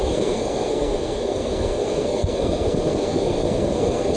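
Whitewater rapids rushing and splashing against an inflatable raft's bow, close to the microphone, with wind buffeting it and an occasional low thump about halfway through.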